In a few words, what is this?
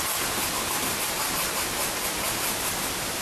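paintbrush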